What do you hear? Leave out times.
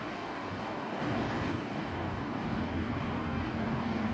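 Two Nissan GT-R R35s, each with a twin-turbo V6, driving off one after the other.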